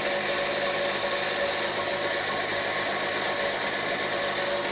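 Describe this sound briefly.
Cordless drill spinning a hook-and-loop sanding disc pressed against a pen blank turning on a wood lathe: a steady motor whine with the rasp of sandpaper on wood.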